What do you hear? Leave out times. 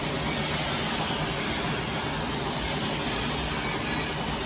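Conveyor tunnel furnace for dye-sublimation mugs running, its wire-mesh conveyor belt moving: a steady, even hiss-like machine noise with a faint low hum underneath.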